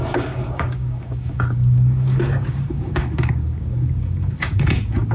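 Scattered faint clicks and knocks of small objects being handled, over a low steady hum.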